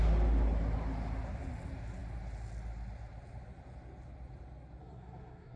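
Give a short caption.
A road vehicle passing close by.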